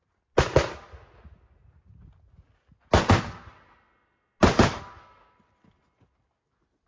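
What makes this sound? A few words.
rifle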